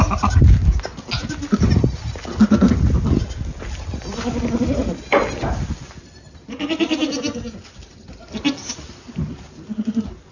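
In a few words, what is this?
goat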